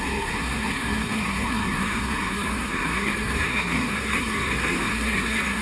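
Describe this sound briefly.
Onboard go-kart engine at racing speed, its pitch rising along the straights and dropping several times as the kart slows for corners.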